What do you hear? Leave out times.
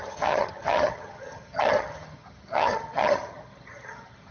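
Dutch Shepherd barking at an approaching decoy, about ten loud barks in quick groups of two or three with short pauses between.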